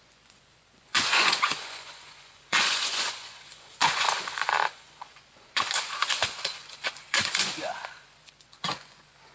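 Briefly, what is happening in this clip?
Sharp dodos chisel strikes cutting into the base of oil palm fronds.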